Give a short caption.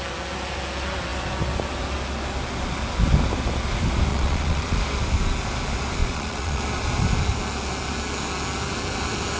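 DJI Mavic 2 Pro quadcopter descending to land, its propeller whine growing steadily louder as it comes close.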